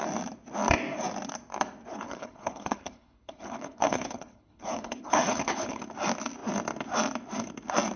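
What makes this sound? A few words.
slime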